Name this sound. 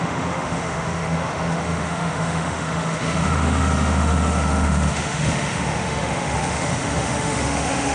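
log truck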